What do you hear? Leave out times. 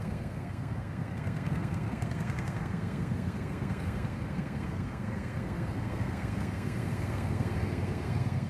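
Motorcycle and scooter engines running in light street traffic, heard from a moving vehicle.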